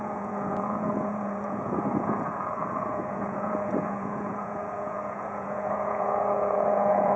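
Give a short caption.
Piaggio P180 Avanti's twin pusher turboprops droning on approach.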